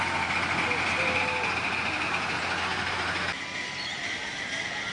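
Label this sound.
miniature train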